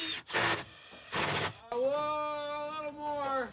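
A bar clamp being tightened onto a wooden roof board, with two short scraping noises, followed by a man's long, steady vocal note that falls off slightly at its end.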